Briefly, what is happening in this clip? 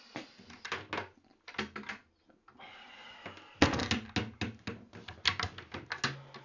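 Kitchen handling clatter.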